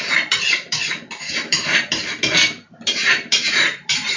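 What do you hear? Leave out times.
Kitchen utensils knocking and scraping against a frying pan and pots: a wooden spatula stirring and tossing food in the pan, with scattered clinks and knocks.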